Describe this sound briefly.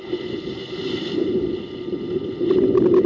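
An African elephant splashing and sloshing water in a waterhole with its trunk and legs: a rough, surging water noise that rises and falls, with several sharper splashes, over a faint steady high whine.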